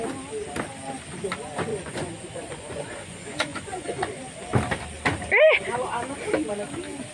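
Footsteps clicking on a wooden plank boardwalk, with faint voices and a steady high hiss underneath. About five and a half seconds in, a child gives one short, loud, high-pitched call.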